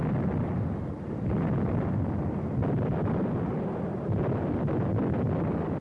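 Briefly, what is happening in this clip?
Artillery barrage on an old film soundtrack: a continuous, dense rumble of shellbursts and gunfire, dull with little treble.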